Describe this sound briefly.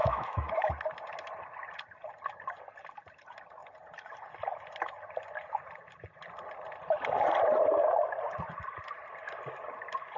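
Sea water sloshing and gurgling around a camera's dive housing just below the surface, heard muffled.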